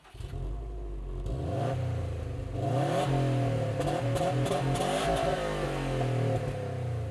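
Car engine revving, its pitch climbing and falling repeatedly. It comes in about half a second in, is loudest through the middle and eases back near the end.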